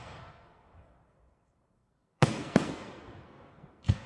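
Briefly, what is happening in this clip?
Aerial firework shells bursting: about a dozen sharp bangs, each trailing off in an echo, with a hissing crackle between some of them.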